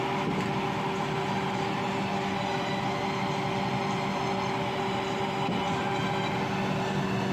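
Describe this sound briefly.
A steady mechanical hum and whir with no change in pitch.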